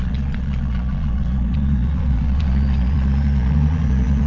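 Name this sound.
SUV engine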